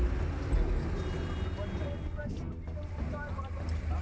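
Roadside street noise: a steady low rumble of traffic and wind on the microphone, with indistinct voices of people in the background.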